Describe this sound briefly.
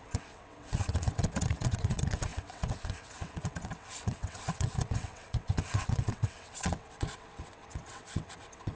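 Handling noise close to the microphone: irregular clicks, taps and scraping with dull thumps.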